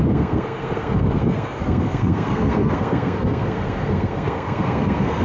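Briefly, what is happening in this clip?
Low rumble of a loaded mining haul truck driving past on a dirt road, with wind buffeting the microphone.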